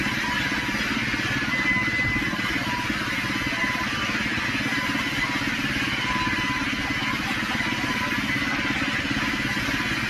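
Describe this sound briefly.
Sawmill machinery running steadily: an even, engine-like mechanical noise that holds the same level throughout.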